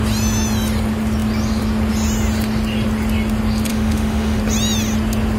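Young kittens mewing in high, thin calls: a clear one near the start and another about four and a half seconds in, with fainter mews between. A steady low hum runs underneath.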